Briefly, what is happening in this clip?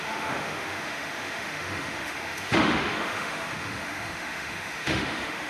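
Steady workshop background hum broken by a few sudden knocks or bangs.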